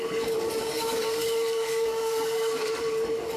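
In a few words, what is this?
electric train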